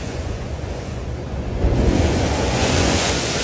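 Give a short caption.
Heavy surf breaking against a boulder revetment and seawall, steady and loud.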